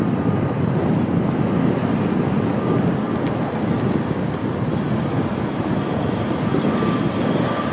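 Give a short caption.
Wind rumbling on the microphone outdoors.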